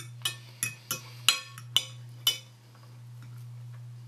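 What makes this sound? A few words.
cutlery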